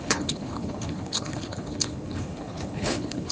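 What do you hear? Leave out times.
Close-up eating sounds of people eating rice and chicken curry with their hands from steel plates: chewing, biting into chicken on the bone, and fingers scraping food off the metal plates, giving scattered short clicks and scrapes. A steady faint hum runs underneath.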